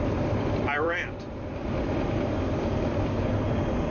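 Steady low rumble of a truck on the move, heard from inside the cab. About a second in comes a brief vocal sound from the driver.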